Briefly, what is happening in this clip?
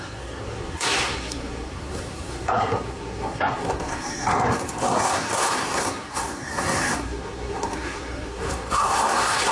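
Cordless power tool with a 10 mm socket running in several short bursts as it backs out the bolts holding the truck's heat shield, mixed with clanks and scraping as the loosened heat shield is handled and pulled free.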